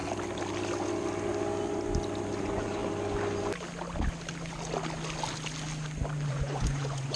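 Kayak paddle strokes, with several sharp knocks of the paddle against the hull, the loudest a little past halfway. A steady hum runs underneath and shifts to a lower pitch about three and a half seconds in.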